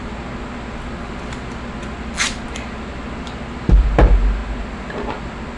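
Tape ripped briefly off its roll about two and a half seconds in, then a cluster of heavy, dull knocks about a second and a half later, the loudest sound here, as a tool is handled.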